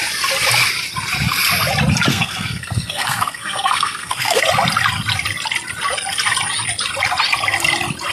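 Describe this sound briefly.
Shallow stream water running and trickling over stones, with low rumbles coming and going.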